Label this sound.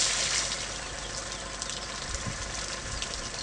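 elephant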